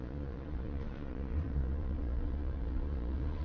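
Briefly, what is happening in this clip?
Steady engine and road rumble inside a moving car's cabin.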